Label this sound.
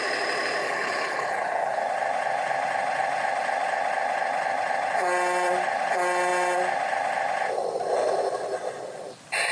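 RC bulldozer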